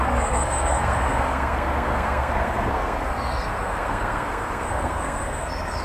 Cofton Hackett, Birmingham, UK - Lickey Hills (boundary)
Recorded on the edge of Lickey Hills Country Park with a Zoom H4N.
21 September 2016